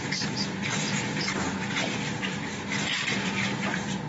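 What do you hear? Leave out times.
Foam pre-wrap being unrolled and wound around an ankle: faint, scratchy rustles in short irregular strokes over a low steady hum.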